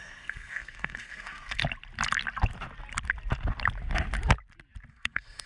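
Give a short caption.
Sea water splashing and sloshing against a GoPro held at the surface by a swimmer, in many irregular splashes.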